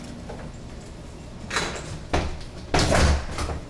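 A door being handled as someone passes through it: a couple of light knocks, then a heavier thud about three seconds in as it is pushed shut.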